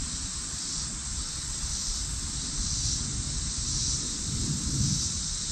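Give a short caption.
A steady high-pitched chorus of insects with a faint fast pulsing in it, over a low rumble.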